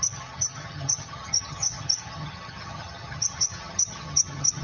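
Male kolibri ninja sunbird calling: a quick series of short, sharp, high chips in two runs, with a pause of about a second midway. A low, steady hum runs underneath.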